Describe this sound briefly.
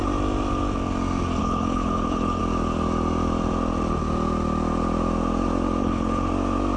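2012 Yamaha WR450F's single-cylinder four-stroke engine running at a steady, moderate throttle, with a steady high whine over it and a few brief dips in pitch as the throttle is eased.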